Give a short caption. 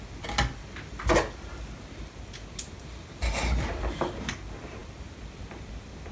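Scattered small clicks and knocks of plywood model parts and tools being handled on a cutting mat.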